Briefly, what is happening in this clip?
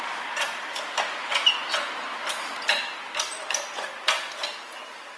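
Irregular sharp metallic clicks and knocks from a steel steering knuckle being handled and set down on a pipe sleeve on a press bed, ready for its wheel bearing to be pressed out. The clicks come in clusters.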